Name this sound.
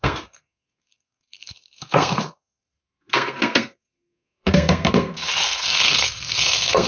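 plastic bag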